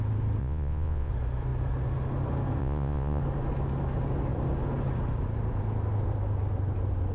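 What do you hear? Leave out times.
Motor vehicle on the move: a steady engine hum with road and wind noise, the engine note shifting pitch a few times.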